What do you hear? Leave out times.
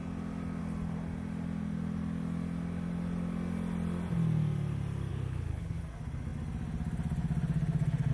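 Vehicle engines passing close by.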